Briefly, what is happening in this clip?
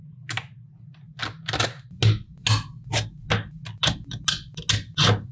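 Small magnetic balls clicking and snapping together as hands pull apart and press clusters into place.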